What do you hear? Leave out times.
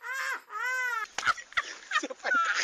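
An elderly woman laughing loudly in shrill, long-held peals, some swooping up and down in pitch.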